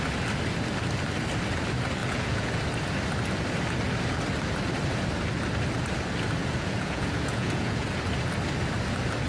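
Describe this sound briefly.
Steady heavy rain falling, an even, constant hiss of drops with no let-up.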